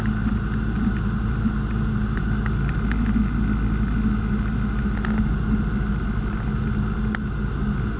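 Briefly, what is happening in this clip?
Single piston engine and propeller of a light aircraft running steadily in cruise, a loud constant drone heard from inside the cockpit.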